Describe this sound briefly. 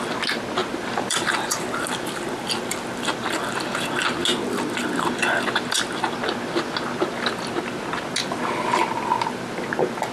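Close-miked eating sounds: wet chewing, lip smacks and sharp mouth clicks as a person eats meat curry and rice by hand.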